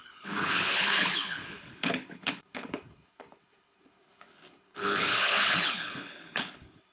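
Makita miter saw making two crosscuts through a pine board, each cut lasting about a second and a half, with knocks of the board being shifted against the fence between them and a sharp click just after the second cut.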